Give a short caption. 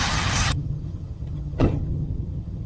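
Steady, loud hissing rush of smoke pouring out of Screening Obscurant Modules on an unmanned utility vehicle, over a low rumble.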